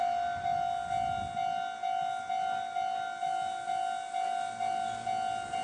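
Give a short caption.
Japanese level-crossing warning bell ringing in a steady, evenly repeated two-tone clang.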